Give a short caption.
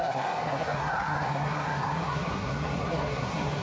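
Electric multiple unit EN78A accelerating away from the stop.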